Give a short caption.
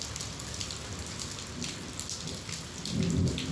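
Heavy rain falling, a steady hiss broken by many sharp splashes and drips.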